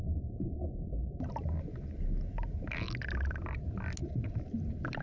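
Muffled underwater water noise heard through a submerged camera: a low rumble, joined about a second in by crackling clicks and bursts of bubbling and water movement.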